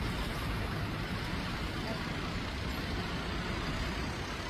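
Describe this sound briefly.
Steady road traffic noise: engines of cars, trucks and buses idling and passing.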